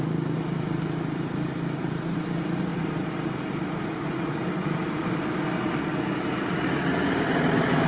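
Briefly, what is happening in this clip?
Low, continuous motor rumble that swells and fades several times, typical of passing vehicles, with indistinct voices.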